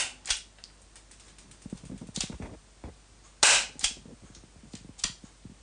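Marushin COP .357 four-barrel gas airsoft derringer firing on green gas: two sharp pops about three and a half seconds apart, each followed shortly by a smaller crack. A run of light mechanical clicks falls between the shots.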